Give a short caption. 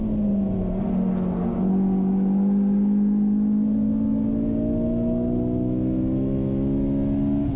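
Honda K24 2.4-litre inline-four in an EG Civic, heard from inside the cabin at speed on track.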